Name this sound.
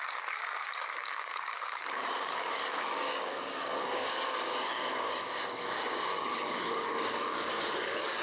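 aircraft engine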